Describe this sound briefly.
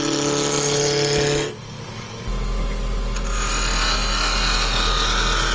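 Wood lathe running while a turning tool cuts into a spinning wooden blank, heard in several abruptly changing stretches of loud cutting noise over the machine's steady hum.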